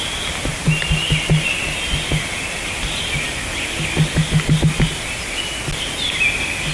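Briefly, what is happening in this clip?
Small songbirds chirping and whistling in the surrounding forest.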